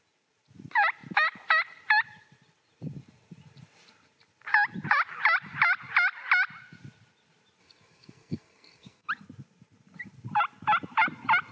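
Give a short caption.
Turkey yelping: three runs of quick, evenly spaced yelps, the runs getting longer each time.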